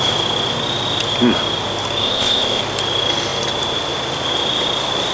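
A faint, steady, high-pitched trill of insects. About a second in, a person makes a brief murmur.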